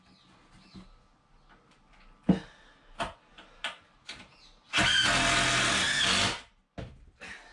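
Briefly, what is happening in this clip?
Power drill driving wood screws into timber framing: short runs of the motor.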